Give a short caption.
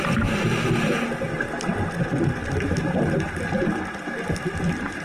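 Scuba diver's exhaled bubbles from the regulator, heard underwater.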